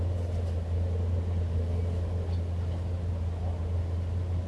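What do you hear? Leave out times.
Steady low mechanical hum, like a motor running.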